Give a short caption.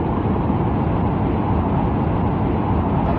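Steady rushing noise of a vehicle driving through floodwater in heavy rain, heard from inside the cab: engine, tyres churning water and rain blending into one even noise.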